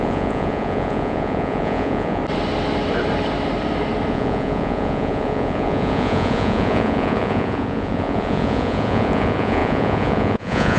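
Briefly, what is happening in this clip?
Diesel locomotive engine idling with a steady rumble beside a boxcar.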